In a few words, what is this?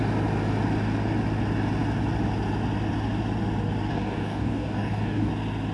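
lawn tractor engine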